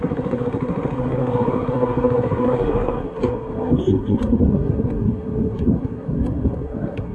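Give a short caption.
Motorcycle engine running while riding through traffic, heard from the rider's seat.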